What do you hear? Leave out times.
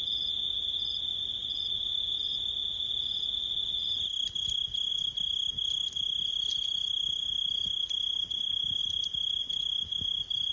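Crickets trilling in one steady, continuous high-pitched note.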